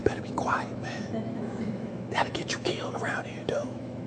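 A person whispering faintly, in short breathy hisses with a few soft clicks.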